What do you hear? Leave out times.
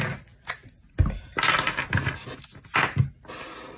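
Felt-tip permanent marker scratching rapidly back and forth on paper as areas are coloured in, in stretches of strokes broken by short pauses.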